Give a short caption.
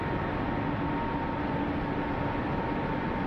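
Machinery of a rice extruder production line running with a loud, steady drone and a constant whine, broken by a few short hisses.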